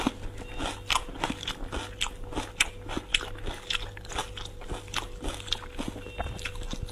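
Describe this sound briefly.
Close-miked eating: crisp crunching bites and chewing of raw red onion.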